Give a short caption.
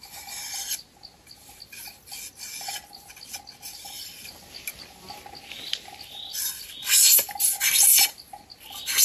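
A knife blade scraping and shaving thin bamboo strips held in the hand.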